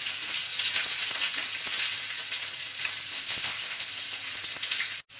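Sliced onions sizzling in hot oil in a frying pan, a steady crackling hiss. It cuts out abruptly for a moment near the end.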